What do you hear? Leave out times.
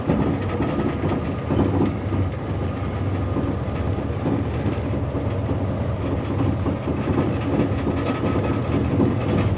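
Inside a tractor-trailer cab driving slowly over a rough, rutted gravel road. The diesel engine runs steadily under constant rattling and knocking from the cab and trailer jolting over the bumps.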